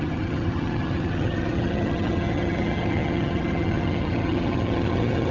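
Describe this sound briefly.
M113 armoured personnel carrier's diesel engine running under way.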